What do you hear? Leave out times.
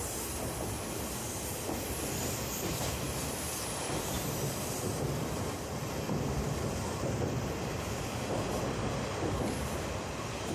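KiHa 52 diesel railcar running, heard from on board: a steady rumble of wheels on rail with clicks from the rail joints.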